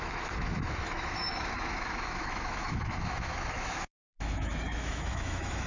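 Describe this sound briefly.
Bus on the road: engine and road noise.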